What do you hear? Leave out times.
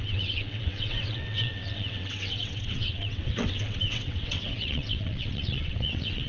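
Birds chirping continually in quick, high, short calls, over a low steady rumble.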